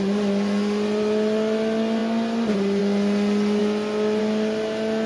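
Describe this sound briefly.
Corvette C8.R race car's 5.5-litre flat-plane-crank V8, heard from inside the cockpit, pulling hard through several upshifts, each a small step in pitch.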